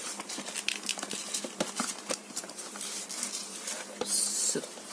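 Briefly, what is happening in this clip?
Cardboard box flap and brown kraft-paper wrapping rustling and crinkling as they are handled, with many small clicks and crackles throughout.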